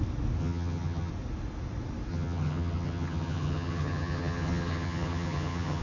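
Road and engine noise heard from inside a moving car's cabin: a steady low rumble as the car drives along a highway.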